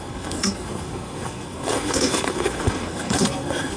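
Leather baseball glove and lacing tools being handled during relacing: a few sharp clicks and taps, the loudest about three and a half seconds in.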